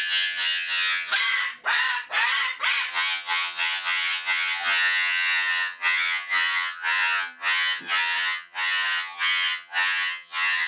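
A parrot screeching over and over, a rapid run of harsh calls about two or three a second with hardly a pause.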